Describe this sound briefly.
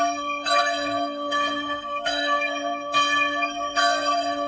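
Church tower bells ringing.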